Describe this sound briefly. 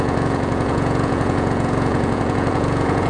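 A late-1970s Briggs & Stratton single-cylinder mower engine on a Murray push mower running steadily, just after it was started. It has the correct carburetor fitted and its intake tube freshly tightened, and it runs well.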